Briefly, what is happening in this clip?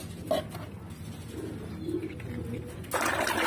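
A hand sloshing and churning soapy water in a basin.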